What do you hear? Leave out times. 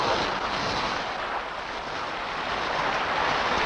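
Steady rushing hiss of water spraying from a street-washing hose onto pavement.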